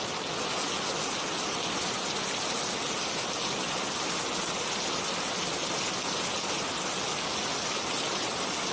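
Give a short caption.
Steady rain falling: an even hiss of many fine drops, with no thunder.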